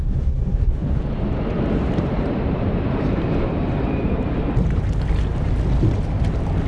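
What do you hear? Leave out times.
Small fishing boat's outboard motor running steadily.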